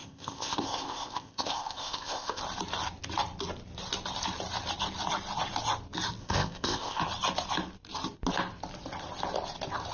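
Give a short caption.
A steel spoon stirring and scraping a thick, wet masala paste in a bowl, with the spoon clinking and rubbing against the bowl's sides. The stirring is continuous apart from a few brief breaks.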